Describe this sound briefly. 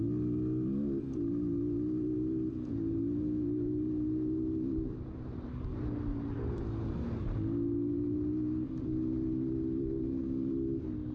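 A Yamaha TT-R125 dirt bike's single-cylinder four-stroke engine, heard from the rider's seat, revving up and easing off again and again as it is ridden along a trail. The engine is loud, with wind noise and clattering over bumps.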